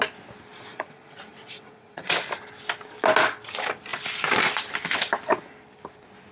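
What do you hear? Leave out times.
Handling noise from a handheld recording device being picked up and turned around: irregular clicks, knocks and rustling.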